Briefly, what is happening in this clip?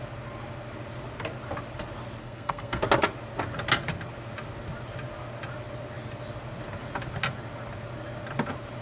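Handling noises under a sink: scattered clicks and knocks of a plastic drain hose and a saddle drain clamp being worked by hand on a PVC drain pipe.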